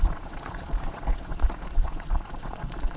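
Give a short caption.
Shrimp, squash and string beans simmering in coconut milk in a pan on the stove, bubbling and sizzling with a steady crackling hiss.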